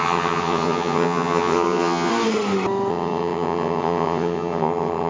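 A small hatchback race car's engine revving hard as it accelerates away from a standing start. The pitch climbs, holds and drops at gear changes.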